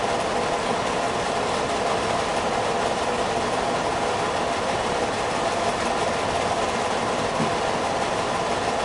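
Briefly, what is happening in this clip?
Home-movie film projector running steadily, a constant mechanical whir with a faint fast ticking.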